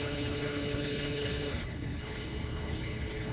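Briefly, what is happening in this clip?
Battery-powered motor and air propeller of a radio-controlled Aquacraft Mini Alligator Tours airboat running with a steady humming drone.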